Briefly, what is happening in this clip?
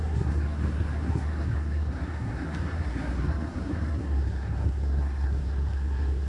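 Safari vehicle driving slowly along a sandy dirt track.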